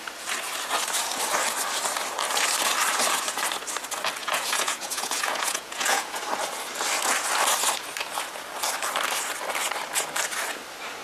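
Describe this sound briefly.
Hands handling and folding a leather seat cover with a foam lining.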